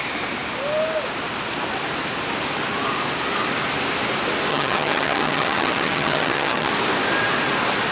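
Steady rushing of water in a log flume ride's channel, an even hiss with no break.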